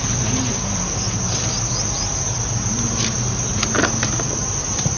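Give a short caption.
Steady high-pitched insect chorus, with scattered soft clicks and rustles of peanut pods being plucked from uprooted plants and tossed into a basket.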